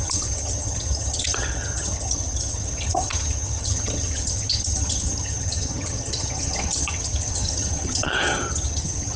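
Rainwater dripping in scattered, irregular drops, a few sharper than the rest, over a faint steady hiss. A short breathy rush near the end.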